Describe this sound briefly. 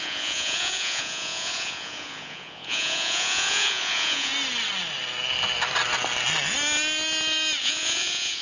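Radio-controlled model racing motorcycle's small motor revving up and down.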